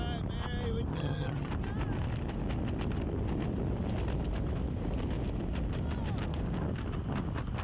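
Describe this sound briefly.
Loud wind rushing over a body-worn camera's microphone under an open parachute canopy, a steady roar with brief dips. Indistinct voices come through the wind now and then.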